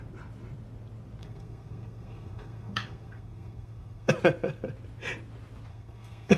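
A man laughing in short bursts, about four seconds in and again near the end, over a low steady hum.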